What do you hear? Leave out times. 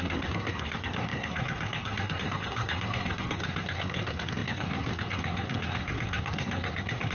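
Engines of small wooden fishing boats running with a steady, rapid putter.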